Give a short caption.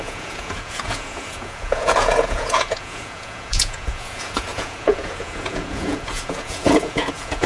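Hands sliding a sealed basketball card box out of its cardboard sleeve and handling the hard black inner box on a table: scattered taps, knocks and scrapes.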